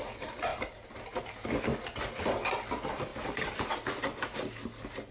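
Cardboard Funko Pop boxes with plastic windows being handled: a busy run of small knocks, taps and rustles, with sharper clicks about a half, one and a half and two and a half seconds in.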